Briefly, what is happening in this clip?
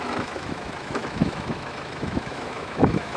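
Subaru Forester's flat-four engine running as the car drives over a rutted dirt track, with tyre and wind noise, heard from outside the car's side.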